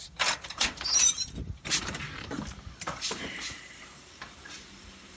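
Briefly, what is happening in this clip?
A house door being opened and shut.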